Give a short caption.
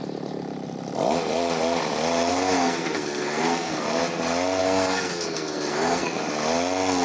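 Brush cutter's small engine revving up and down again and again.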